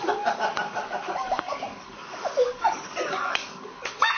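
People laughing and giggling, with a few sharp clicks in between.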